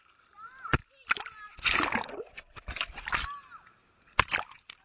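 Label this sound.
water splash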